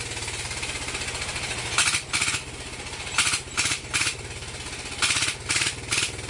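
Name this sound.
diesel engine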